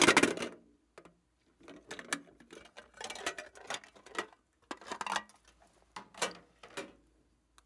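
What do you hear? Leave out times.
Plastic lip balm and lipstick containers handled and opened over a glass tray.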